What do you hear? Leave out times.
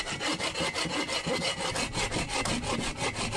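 Hand saw cutting through a dead, barkless log, with quick, even back-and-forth strokes of the blade rasping in the wood.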